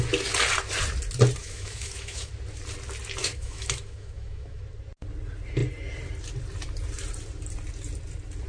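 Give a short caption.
Hands squeezing and kneading crunchy slime mixed with beads: wet squishing with many small crackles and a few louder pops.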